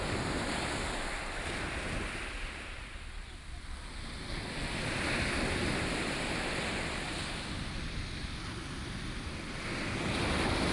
內埤灣海濱公園, Su'ao Township - the waves
At the beach, Sound of the waves
Suao Township, Yilan County, Taiwan, 28 July 2014, 15:23